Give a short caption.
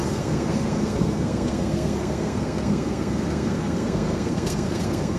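1997 Land Rover Discovery's V8 engine running at low speed, heard from inside the cabin as it crawls off-road through snow. A few short knocks or clicks sound now and then.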